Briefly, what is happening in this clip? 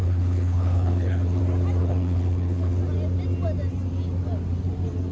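A small passenger boat's engine running at a steady low drone.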